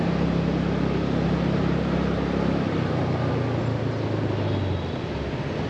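Motorbike engine running while riding in city traffic, over a steady rush of wind and street noise; the engine hum drops in pitch about halfway through.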